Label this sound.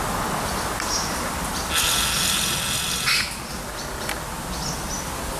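insect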